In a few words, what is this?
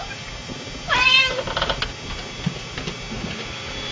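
cat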